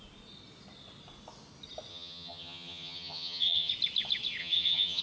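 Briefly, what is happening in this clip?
Songbird singing.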